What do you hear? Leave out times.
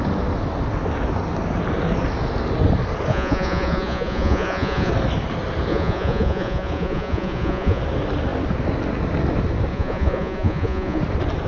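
Wind buffeting the microphone while riding a Onewheel XR electric board: a loud, steady rumble with no let-up.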